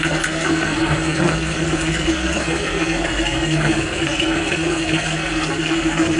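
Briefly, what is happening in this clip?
Water splashing as it is poured from a plastic dipper during a bucket bath, over a steady rush of water and a faint low hum.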